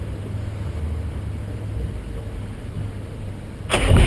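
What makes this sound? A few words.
car engine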